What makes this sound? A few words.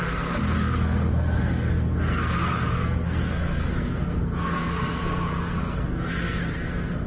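breathing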